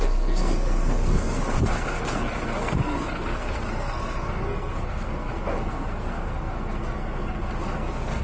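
Irisbus Crealis 18 GNV articulated bus's natural-gas engine running steadily at low revs. A sharp thump comes about one and a half seconds in and a smaller knock a second later, after which the engine settles a little quieter into a steady idle.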